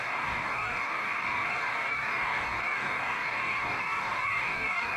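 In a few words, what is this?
television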